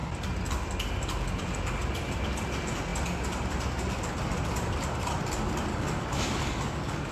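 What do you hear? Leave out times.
Many horses' hooves clip-clopping on an asphalt road, over a steady low rumble of passing traffic.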